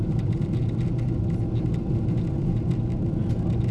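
Steady cabin noise of a Boeing 777-200 in cruise, heard inside the cabin at a window seat: an even, deep rumble of the twin engines and the airflow over the fuselage.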